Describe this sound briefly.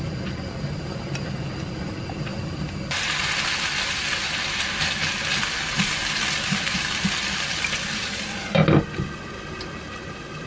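Cabbage okonomiyaki batter sizzling as it fries in an olive-oiled frying pan.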